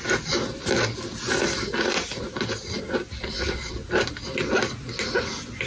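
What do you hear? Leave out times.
Crunching and chewing of crisp baked cornstarch chunks: a dense run of irregular crisp crunches.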